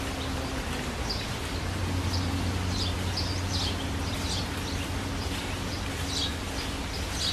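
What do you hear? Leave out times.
Woodland ambience: birds chirping, many short high chirps scattered through a faint steady background noise.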